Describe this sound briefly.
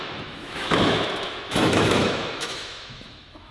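Folding table being unfolded and set up.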